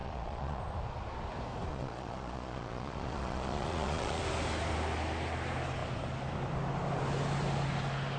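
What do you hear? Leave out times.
Highway traffic noise: a steady rush of passing vehicles.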